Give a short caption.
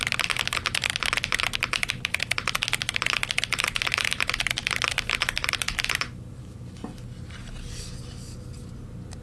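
Typing on a Yunzii AL75 mechanical keyboard: factory-lubed Yunzii Cocoa Cream V2 linear switches and doubleshot PBT keycaps on a gasket-mounted polycarbonate plate, with only case and plate foam inside (no PE foam or PET switch film), giving a clean, clacky sound.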